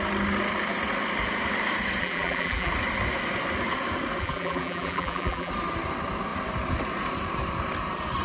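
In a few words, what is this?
bulldozer engine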